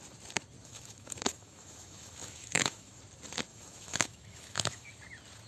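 Fenugreek plants being pulled up by hand from dry soil: about ten irregular sharp snaps and crackles as stems and roots break, the loudest a little after two and a half seconds in.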